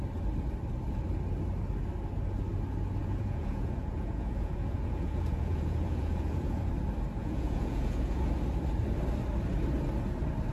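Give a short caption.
Steady low road-and-tyre rumble and engine hum heard inside the cabin of a 2021 Porsche Macan S cruising at highway speed.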